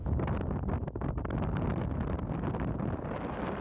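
Gale-force wind of at least 40 mph buffeting a phone's microphone: loud, gusty, unbroken wind noise with a constant low rumble and rapid flutters.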